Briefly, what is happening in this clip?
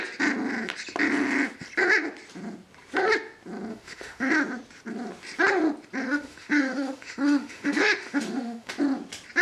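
Puppy play-growling while tugging on a rope toy: a long run of short growls, one after another.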